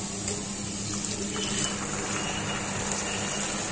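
Water poured from a measuring cup into a pan of ghee-fried rice, a steady splashing pour.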